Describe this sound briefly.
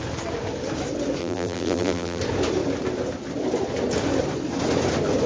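Domestic pigeons cooing together in a loft, many calls overlapping into a steady, unbroken sound.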